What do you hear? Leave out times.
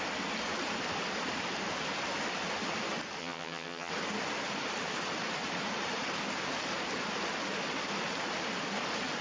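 Mountain stream running over rocks and a small cascade: a steady rush of water.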